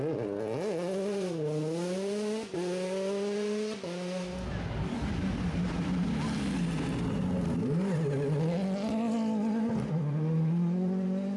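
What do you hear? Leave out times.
Rally cars at speed on a gravel stage, engines revving hard and dropping back through gear shifts and into corners, in several successive passes with gravel and tyre noise over the engine.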